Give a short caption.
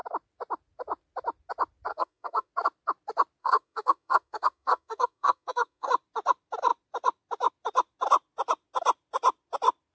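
Chukar partridge calling.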